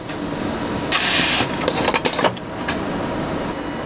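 Tucker TR 610 stud-welding head cycling: a half-second hiss of compressed air about a second in, followed by a quick run of sharp mechanical clicks, over a steady machine hum. The hiss and clicks fit a stud being blown through the feed line into the head's stud holder and seated against the length adjustment stop pin.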